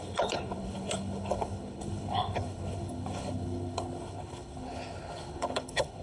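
Small metal clicks and knocks as hands wiggle a motorcycle's rear brake master cylinder free of the frame, with one sharp click about half a second in, another about a second in and a few more near the end, over a faint steady hum.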